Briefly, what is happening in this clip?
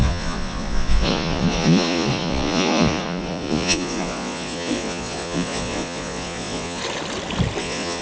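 Wind gusting on the microphone and water lapping at a small fishing boat.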